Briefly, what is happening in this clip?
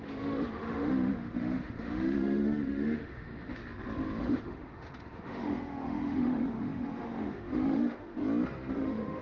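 Small off-road vehicle engine being throttled on and off again and again.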